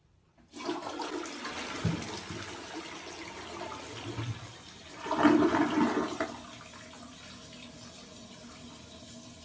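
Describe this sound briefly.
A toilet flushing.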